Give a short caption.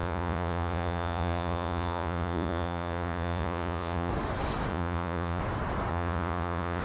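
Road traffic.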